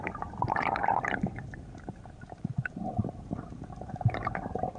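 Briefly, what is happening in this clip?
Underwater sound from a spearfisherman's camera: water gurgling with scattered clicks and knocks from the speargun shaft and a speared wrasse being handled.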